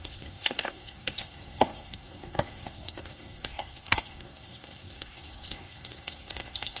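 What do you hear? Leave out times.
Chopped garlic and red chilies frying in a steel wok, sizzling steadily, while a metal spatula scrapes and clicks against the wok as they are stirred until fragrant.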